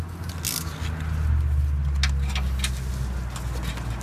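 Low, steady vehicle engine rumble that grows louder from about one and a half seconds in. Over it come a few sharp clicks as a ratchet is brought up to the oil drain plug.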